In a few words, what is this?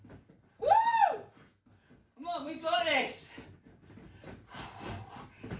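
punching dummy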